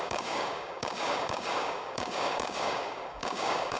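Glock 26 subcompact 9mm pistol firing a string of about eight shots, close to the shooter, at an uneven pace of roughly two shots a second, with two shots almost back to back near the end.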